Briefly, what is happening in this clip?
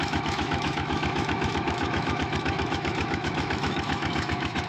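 Kubota RT-series single-cylinder diesel on a two-wheel walking tractor running steadily as it drives along, with a rapid, even firing beat heard close up.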